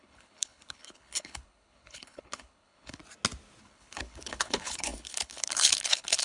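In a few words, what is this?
card pack wrapper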